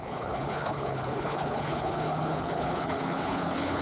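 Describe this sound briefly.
Farm tractor's diesel engine running as it pulls a grain trailer, its pitch rising and falling as it works.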